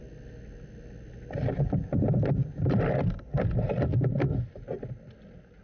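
Loud rustling and buffeting noise on the rifle-mounted camera's microphone, in several bursts with crackles lasting about three seconds.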